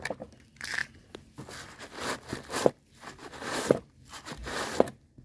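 A boot scrubbed back and forth through a boot scraper's stiff bristle brush: repeated scratchy scrubbing strokes, several ending in a sharp knock, stopping shortly before the end.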